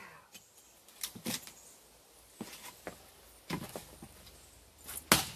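Wood knocks from splitting oak firewood with a double bit axe: several light clunks of wood and axe, then one sharp, loud knock about five seconds in.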